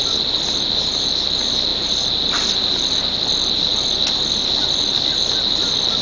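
Insects trilling: one steady high-pitched drone, with a second insect chirping in short, evenly spaced pulses about twice a second. A couple of faint ticks sound over them.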